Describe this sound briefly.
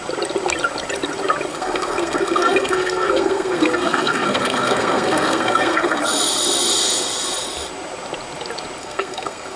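Scuba diver breathing through a regulator underwater, heard through the camera's underwater housing.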